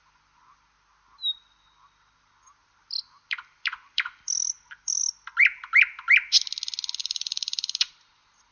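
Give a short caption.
Nightingale singing: varied phrases of repeated sharp notes, clear whistles and fast buzzy trills, separated by short pauses.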